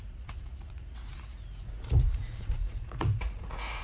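Hands handling a trading card and a plastic card sleeve. There is a soft knock about two seconds in and another about a second later, then a short plastic rustle near the end, over a steady low hum.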